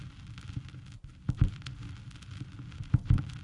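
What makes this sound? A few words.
crackle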